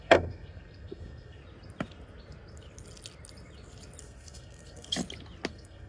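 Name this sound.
mortar and pestle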